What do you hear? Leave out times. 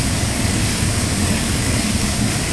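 Steady rush of a river's flowing water pouring into a rock pool: a constant low rumble with a hiss over it.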